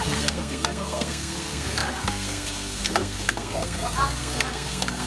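Meat pieces and garlic sizzling in oil in a large steel wok, stirred with a metal ladle that scrapes and clinks against the pan. Near the end the sizzling cuts off suddenly as broth is poured in.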